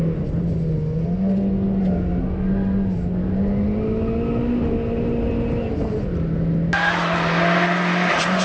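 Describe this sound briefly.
A rally sprint car's engine revving hard inside the cabin, its pitch climbing and dropping as the driver works through the gears.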